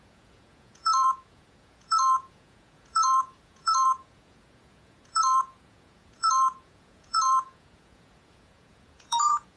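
Newgen C800 mobile phone keypad tones: eight short two-tone beeps, one for each press of the navigation keys, roughly a second apart. The last beep is a little lower in pitch.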